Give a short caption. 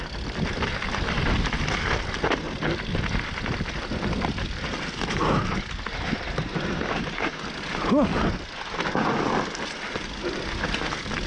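Mountain bike rolling fast down a dirt trail over dry leaves: a continuous rush of tyre and wind noise on the camera microphone, with constant rattling and knocks from the bike over the rough ground.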